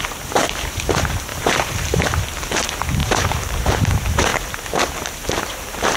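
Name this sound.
footsteps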